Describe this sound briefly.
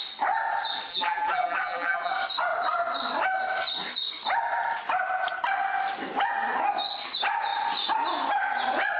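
Small terrier barking and yipping over and over, short pitched barks following one another almost without pause.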